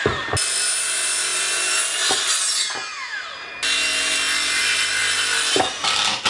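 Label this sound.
impact driver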